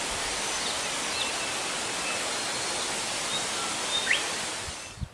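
Steady outdoor bushland ambience, an even hiss with a few faint, short bird chirps. About four and a half seconds in it drops away to a much quieter background with a few low thumps like wind on the microphone.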